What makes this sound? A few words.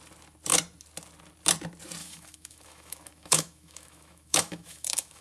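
slime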